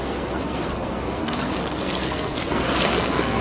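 Fast-flowing river water running steadily past a wading angler, getting a little louder about two and a half seconds in.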